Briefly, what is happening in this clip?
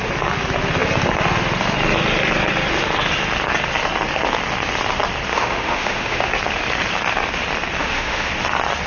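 Moderate drizzle falling on an umbrella and wet pavement: a steady hiss scattered with many small, sharp drop ticks.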